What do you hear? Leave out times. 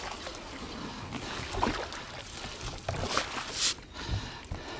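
Water splashing and sloshing around a small boat, with irregular knocks and clicks from handling.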